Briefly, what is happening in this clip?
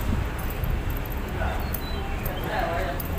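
Indistinct voices of people, with light regular footstep clicks over a steady low hum.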